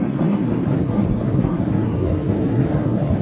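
Steady road and wind noise inside the cabin of a Hyundai Tucson plug-in hybrid cruising on the highway at about 60 mph, a constant low rumble with no change.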